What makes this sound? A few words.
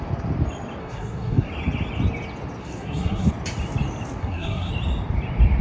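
bird chirps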